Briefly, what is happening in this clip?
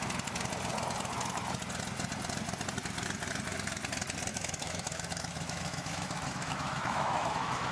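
Shelby AC Cobra's V8 running through its side exhaust pipes as the car idles and is driven off and back.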